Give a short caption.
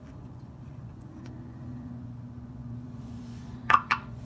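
A metal tool clinks on the fill plug of a VW Type 2 bus's rear reduction gearbox.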